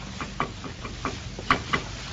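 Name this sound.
hand tool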